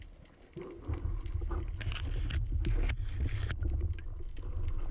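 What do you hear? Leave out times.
Underwater sound heard through a camera's waterproof housing: a muffled low rumble of moving water with scattered clicks and knocks.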